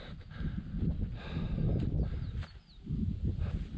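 Wind buffeting the microphone on an exposed hilltop, a gusting low rumble, with a few faint high bird chirps around the middle.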